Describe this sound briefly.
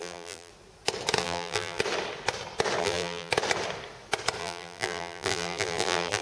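Fireworks display: many aerial shells and comets firing and bursting in quick sharp bangs, each trailing off into a noisy tail.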